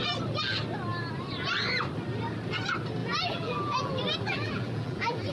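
Children shouting and squealing in short, high-pitched bursts as they play, over a steady low hum of fairground background noise.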